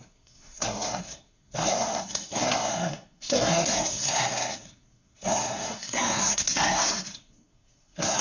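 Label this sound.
dog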